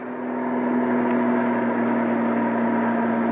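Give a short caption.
Float-equipped Cessna 180J Skywagon's six-cylinder Continental engine and propeller running at high power with a loud, steady drone as the seaplane speeds across the water on its takeoff run.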